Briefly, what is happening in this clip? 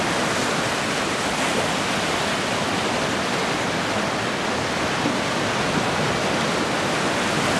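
Sea waves breaking and churning among coastal rocks: a loud, steady rush of surf with no pause between breakers.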